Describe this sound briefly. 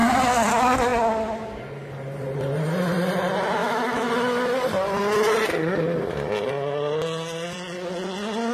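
World Rally Car turbocharged four-cylinder engines at full throttle on a gravel stage, one car after another, the engine note climbing and stepping through quick gear changes.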